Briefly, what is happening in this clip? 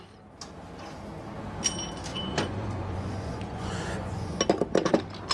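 Metal parts of a Powerglide automatic transmission clinking and knocking as they are handled and set into the aluminium case.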